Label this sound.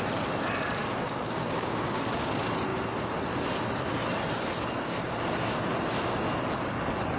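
cat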